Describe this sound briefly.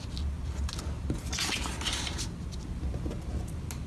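Paper and thin card being handled: cut-out paper pieces rustle, slide and tap as they are folded and laid onto a folded card, in short irregular swishes and clicks.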